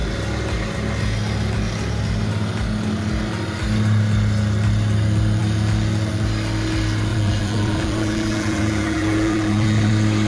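Petrol plate compactor running and vibrating as it compacts a crushed-stone hardcore sub-base, with a steady engine note over a fast low pulsing. It gets louder about three and a half seconds in and again near the end.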